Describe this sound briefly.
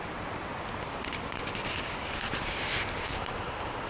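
Scattered sharp snaps and crackles of footsteps in dry leaves and twigs over a faint steady hiss.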